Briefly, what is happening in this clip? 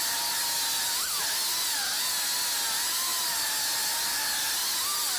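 FPV quadcopter's electric motors and propellers whining loudly, heard through the drone's onboard camera. The pitch wavers and briefly jumps and dips several times as the throttle changes.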